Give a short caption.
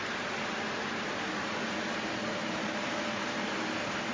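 Plastic film squeezing-granulating machine running: a steady, loud mechanical din from its motors and rotating drum, with a low hum and a few held tones underneath.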